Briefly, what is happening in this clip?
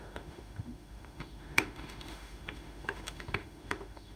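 Scattered clicks, taps and knocks of hand tools and small plastic and metal parts being handled while a golf trolley's handle switch potentiometer is taken out.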